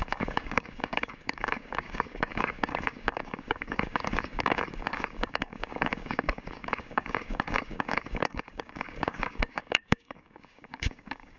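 Schipperke trotting and running on a dirt and gravel trail, heard from a camera strapped to its body: a rapid, continuous patter of paw steps and jostling. About nine seconds in it thins out into a few separate scuffs and clicks.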